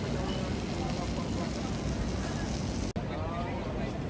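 Busy street-market ambience: a steady low rumble with faint voices of people talking. A brief dropout about three seconds in, after which the same ambience carries on.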